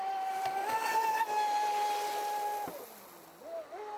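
Radio-controlled speedboat's brushless electric motor whining at full throttle, a steady high pitch that steps up slightly about a second in and cuts off suddenly just before three seconds in.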